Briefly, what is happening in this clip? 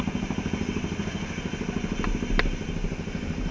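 Helicopter rotor beat overhead.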